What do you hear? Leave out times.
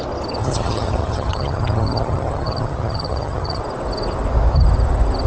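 Insects chirping.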